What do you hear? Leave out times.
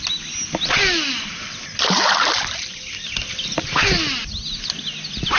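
A topwater bass lure working across a pond surface.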